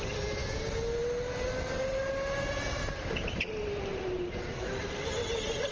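Electric go-kart's motor whining as it drives a lap. The pitch climbs steadily, drops about three seconds in as the kart slows for a corner, then climbs again. Wind rush and tyre noise on the concrete track run underneath.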